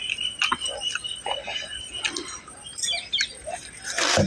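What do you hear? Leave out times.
Small birds chirping.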